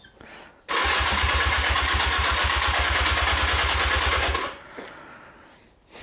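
Electric starter cranking a Honda CB250 motorcycle engine with the choke on, a fast even churning for nearly four seconds that stops abruptly without the engine catching. The owner takes it for a flooded engine.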